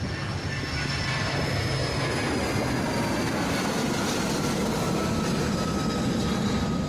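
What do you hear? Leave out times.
BAe 146-200 airliner's four turbofan engines at takeoff power as it lifts off and climbs past.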